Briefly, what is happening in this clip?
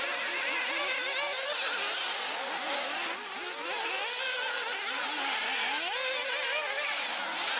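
Several 1/8-scale nitro off-road RC buggies racing, their small two-stroke glow-fuel engines revving up and down over one another without a break.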